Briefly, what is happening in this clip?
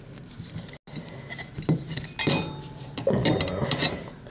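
Light metallic clinks and rattles as the dishwasher's sheet-metal electrical junction box and its wires are handled.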